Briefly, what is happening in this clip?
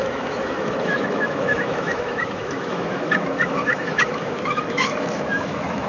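G scale model grain hopper cars rolling past on garden railway track: a steady rolling rumble.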